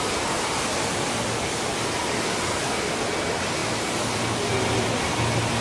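Steady rush of water falling from water-slide outlets and an artificial rock waterfall into the pools of an indoor water park.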